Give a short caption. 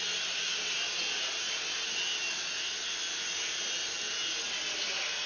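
Small radio-controlled coaxial-rotor toy helicopter flying.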